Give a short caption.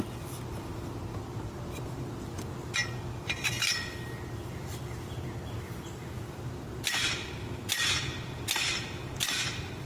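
Sledgehammer striking a driving cap on a metal fence-post sleeve, driving it into the ground: sharp metallic blows, each with a short ring. A few light taps come first.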